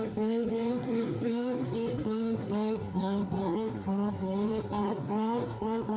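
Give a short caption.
BMW E30 rally car engine revving hard on a muddy gravel stage, its pitch climbing and dropping through gear changes and lifts.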